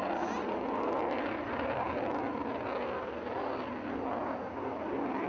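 Military jet flying past, its engine noise a loud, steady rush.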